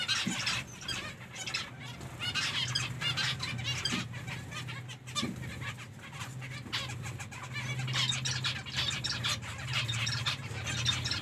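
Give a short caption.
A flock of captive zebra finches calling.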